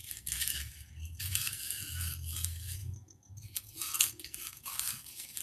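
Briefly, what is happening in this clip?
Steel hand edger scraping back and forth along the edge of a wet concrete slab, rounding and smoothing the edge.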